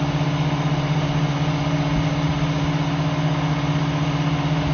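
Truck-mounted crane's diesel engine running steadily, a constant low drone that holds one pitch throughout.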